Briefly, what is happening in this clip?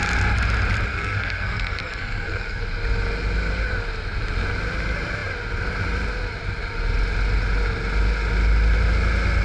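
Rental kart engine heard from an onboard camera at racing speed, its revs rising and falling repeatedly as it accelerates and brakes through the corners.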